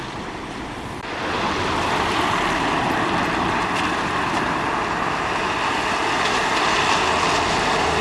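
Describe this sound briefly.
City street traffic noise of passing buses and trams, with faint gliding motor tones.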